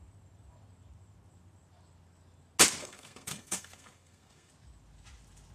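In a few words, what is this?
air rifle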